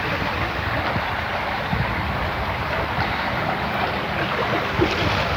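Steady rushing outdoor background noise with no distinct events.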